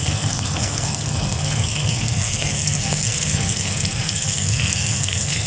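Hot oil sizzling steadily with fine crackling as banana spring rolls (turon) deep-fry in a pan.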